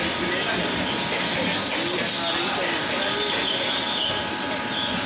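Indian Railways EMU local train coaches rolling past on the rails, a steady rumble of wheels on track. A thin high wheel squeal sounds briefly about one and a half seconds in.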